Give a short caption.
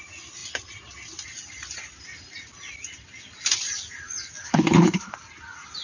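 Small birds chirping and calling in short, scattered notes.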